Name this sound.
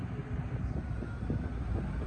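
excavator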